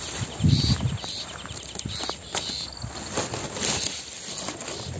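Light rustling and brushing of palm fronds and nest twigs with scattered small clicks, and a dull low bump about half a second in, over faint insect chirring.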